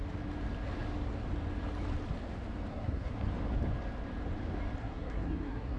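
Ferry's engines running with a low, steady drone aboard a moving ship, with wind buffeting the microphone and water washing along the hull.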